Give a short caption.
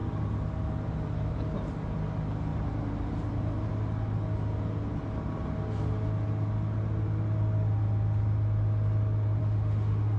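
Combine harvester's diesel engine running steadily.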